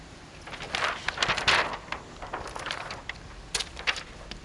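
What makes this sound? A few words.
plastic film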